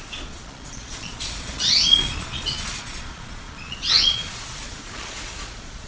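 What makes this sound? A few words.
chirps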